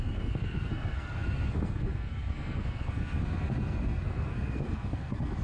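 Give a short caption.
Wind buffeting the microphone over the steady rumble of a vehicle moving along a road.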